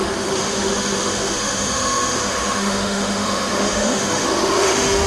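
High-shear disperser (dispergator) on a small pilot production line running steadily with a constant hum, mixing the ingredients of a batch into an even mass.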